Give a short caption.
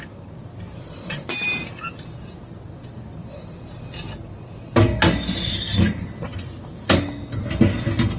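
Hands working a gas boiler pilot burner assembly and its copper thermocouple.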